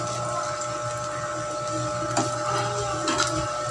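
Potato-and-egg omelette shallow-frying in hot oil: a steady sizzle, with a couple of light clicks of a metal spoon and fork against the pan about halfway through and near the end.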